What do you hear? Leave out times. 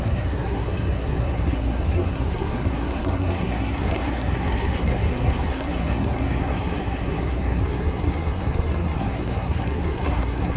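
Scania R340 truck's 9-litre five-cylinder diesel idling, heard from inside the cab.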